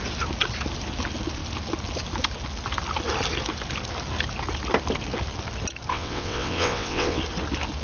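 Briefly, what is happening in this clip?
Pre-grilled pork intestines (makchang) sizzling steadily on a cast-iron pot-lid griddle over charcoal, with many small crackles and chopstick clicks against the metal, and close-up chewing.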